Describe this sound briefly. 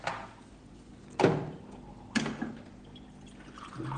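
Wet mouth sounds of eating close to the microphone: several sharp smacks and clicks.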